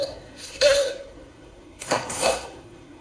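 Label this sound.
puttu maker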